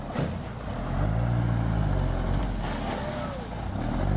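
Diesel engine of a Mitsubishi Fuso dump truck running with the tipper bed raised as the truck creeps forward, revving up and easing off twice. A short rising-and-falling squeal comes in about three seconds in.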